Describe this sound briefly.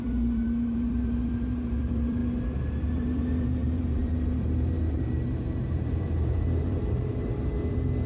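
Boeing 717's rear-mounted Rolls-Royce BR715 turbofan heard from inside the cabin: a steady low drone with a whine that rises slowly in pitch.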